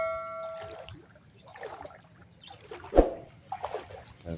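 Footsteps wading through shallow floodwater, with irregular splashes and sloshes and one louder splash about three seconds in. A bell-like metallic ring fades out in the first second.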